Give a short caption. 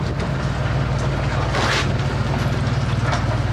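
Small ferry boat's engine running steadily with a low, even drone, alongside the quay.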